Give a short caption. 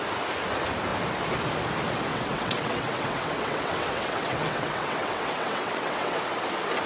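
Steady, gentle rain falling, with single drops ticking sharply now and then.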